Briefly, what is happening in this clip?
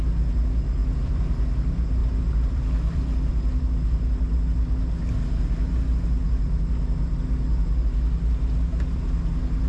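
Motorboat engine running steadily at low speed: a constant low rumble with an even hum.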